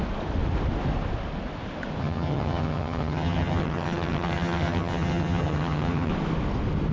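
Sea waves washing on a rocky shore, swelling about three seconds in, with wind buffeting the microphone.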